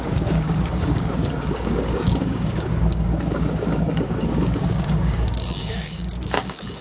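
Boat motor running with wind on the microphone and scattered clicks. About five and a half seconds in, a higher mechanical whirring starts as the fishing reel is cranked.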